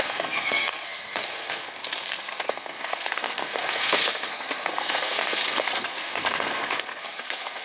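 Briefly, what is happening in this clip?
Many New Year's fireworks, rockets and firecrackers, going off at once: a continuous crackle with frequent sharp bangs and a few short whistles.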